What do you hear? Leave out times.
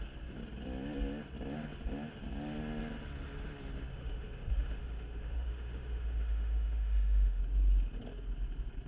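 Dirt bike engine being ridden over rough rocky trail, revving up and dropping back again and again as the throttle is worked, with a heavy wind rumble on the microphone.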